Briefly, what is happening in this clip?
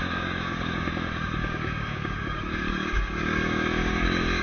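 Dirt bike engine running under way, its pitch rising and dropping back several times as the throttle is opened and eased off.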